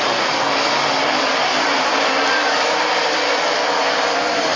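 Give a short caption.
A field of dirt late model race cars racing, their V8 engines running hard throughout, with pitch rising and falling as the cars accelerate and pass.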